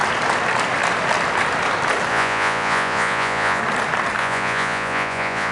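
Audience applauding steadily, many hand claps blending together.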